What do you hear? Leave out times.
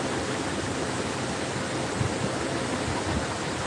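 Steady even hiss, with a few faint soft taps and clicks from two cats eating out of a steel bowl.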